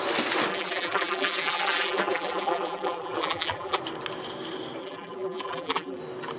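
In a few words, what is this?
plastic wrap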